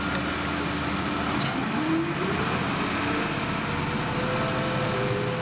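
Cabin sound of a 1997 Nova Bus LFS city bus under way: the diesel engine and drivetrain run under steady road noise. About two seconds in, a whine rises in pitch, then holds steady.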